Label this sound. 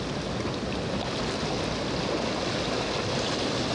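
sea waves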